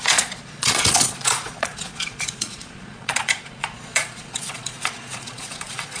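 Irregular light clicks and taps of a screwdriver working a screw and hands handling the plastic housing of a Shark Ion RV700 robot vacuum, loudest in about the first second.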